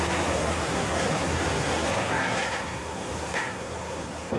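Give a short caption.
Loud steady rush of forced air with a hum, from the blower that drives air up through the perforated floor of a paddy drying bin.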